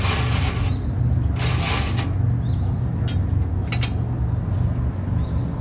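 Loose metal skewer pieces rattling and clinking in a stainless-steel tray as they are rummaged and picked out, in two clusters in the first two seconds, then a couple of single clicks. A steady low hum runs underneath.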